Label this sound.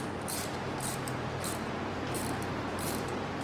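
ratchet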